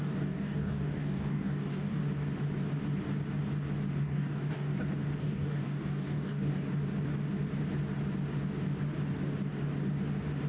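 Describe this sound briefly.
Steady cabin noise inside a Boeing 787-8 taxiing, its Rolls-Royce Trent 1000 engines at low taxi power: an even low hum with a soft hiss over it.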